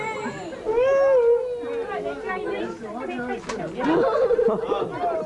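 Family chatter: overlapping voices of an adult and young children talking and exclaiming, with a drawn-out high-pitched call about a second in.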